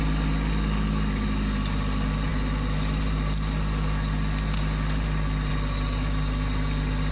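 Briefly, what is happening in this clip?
Kubota B2601 compact tractor's three-cylinder diesel engine running steadily while the tractor works its loader, the engine note shifting in pitch a couple of times.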